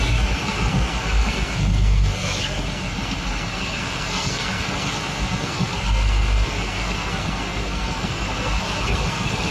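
Engine and road noise of a moving vehicle heard from inside its cab: a steady low rumble that swells briefly a couple of times.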